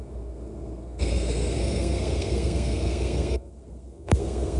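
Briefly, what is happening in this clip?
City transit bus engine running, heard from inside the passenger cabin as a steady low rumble.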